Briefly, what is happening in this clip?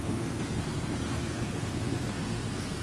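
Steady background hiss and low hum of the hall's room noise, even and unchanging.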